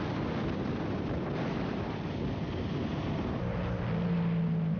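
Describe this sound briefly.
Motorcycle riding at road speed: heavy wind rush on the helmet or handlebar microphone over the engine.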